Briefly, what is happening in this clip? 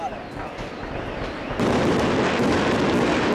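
Moschetteria fireworks barrage: a dense, rapid-fire string of bangs and crackles.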